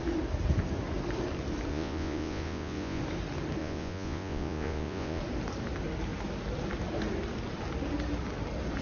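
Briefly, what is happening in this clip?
Steady rain falling on a wet city street, an even hiss.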